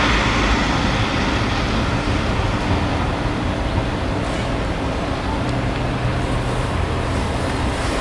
Hoetmar, Mitte, Germany - At bus stop Mitte...
arriving somewhere quiet and unknown...
Kreis Warendorf, Nordrhein-Westfalen, Deutschland, 23 October